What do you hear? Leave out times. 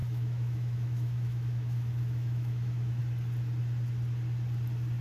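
Steady low machine hum, unchanging in level.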